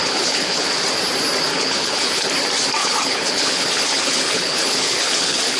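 Steady outdoor forest background with a constant high-pitched hiss and a few faint short clicks and chirps.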